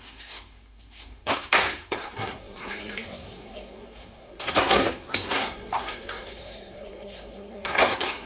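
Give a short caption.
Hand washing-up at a stainless-steel sink.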